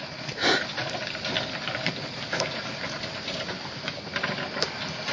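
Horse walking in harness with a light cart on a dirt arena: faint, irregular hoof falls and small knocks, with one louder knock about half a second in.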